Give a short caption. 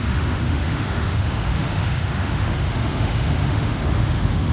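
Distant jet airliner on approach, a Boeing 737 MAX 8 with CFM LEAP-1B turbofans.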